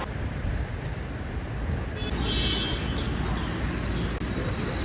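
Steady road traffic rumble from cars and taxis at a terminal drop-off curb, with a brief faint high-pitched tone a little past two seconds in.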